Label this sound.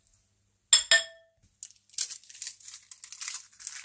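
crinkling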